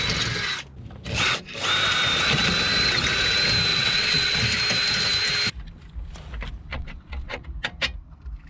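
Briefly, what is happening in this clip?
Cordless drill with a 12 mm twist bit boring through the metal of a car's front underbody, enlarging bolt holes.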